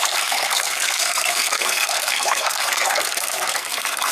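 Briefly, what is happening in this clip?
Water poured from a dehumidifier's white plastic water tank into a glass bowl.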